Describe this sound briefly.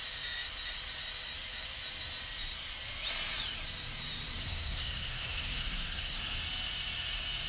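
DeWalt cordless drill running steadily with a round abrasive brush scrubbing rust off the face of a wheel hub, a high motor whine over the grinding.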